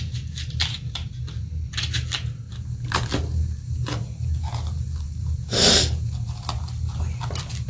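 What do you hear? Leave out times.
Knife peeling the dry, papery skins off small onions: irregular crackling and tearing scrapes, one after another, over a steady low hum.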